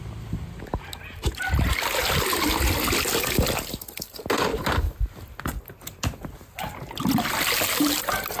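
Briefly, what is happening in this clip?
Plastic and die-cast toy cars being handled on wet stone: scattered clicks and knocks.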